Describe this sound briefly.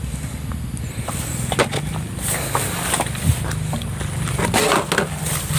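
Footsteps and rustling through grass while walking, with irregular crunches and swishes over a steady low rumble.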